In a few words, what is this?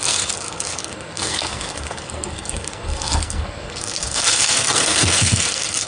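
plastic packaging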